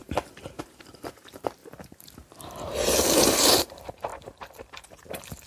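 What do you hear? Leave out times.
Close-miked mukbang eating: crunchy bites and chewing of kimchi, with wet mouth clicks throughout.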